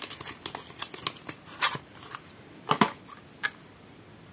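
Small cosmetic packaging and paper being handled: scattered light clicks and rustles, with a few sharper clicks about two, three and three and a half seconds in.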